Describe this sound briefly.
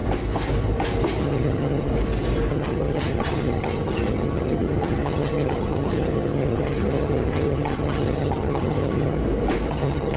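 Freight train of bogie box wagons rolling past close by, the wheels clattering over the rail joints in a continuous clickety-clack over a steady rumble and hum.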